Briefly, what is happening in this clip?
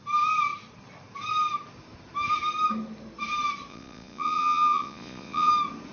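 Toy flute blown by a small child in short toots on one high note.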